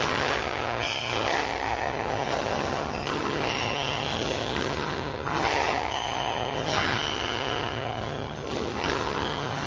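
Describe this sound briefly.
Squash rally: the ball hitting the walls and rackets in quick, irregular strikes, with shoes squeaking on the wooden court floor.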